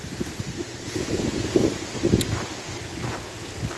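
Wind buffeting a phone microphone in a low rumble, with faint scattered taps of footsteps on gravel and a single sharp click about two and a half seconds in.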